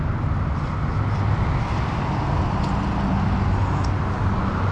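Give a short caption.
Electric hub motor of an Ariel Rider X-Class e-bike whining.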